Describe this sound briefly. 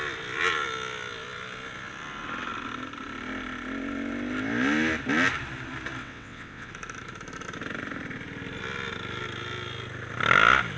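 Dirt bike engine revving up and down as it is ridden, heard from the rider's helmet.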